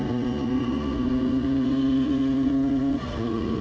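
Simson S51 moped's tuned 85 cc two-stroke single-cylinder engine running hard under way, its pitch creeping up. About two and a half seconds in there is a short dip in loudness and pitch, then it runs steady again slightly lower.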